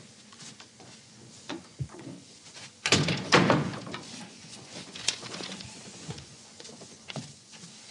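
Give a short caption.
Wooden interior door being opened and shut.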